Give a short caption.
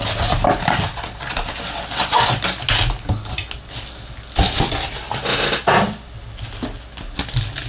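Foil wrappers of Panini Mosaic 2020 football card packs crinkling and being torn open by hand, in irregular bursts with short pauses between.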